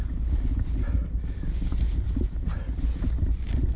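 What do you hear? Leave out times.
Cloth cat bag rustling and rubbing right against the microphone as a cat is bundled into it: a steady low rumble of handling noise with scattered scratchy rustles.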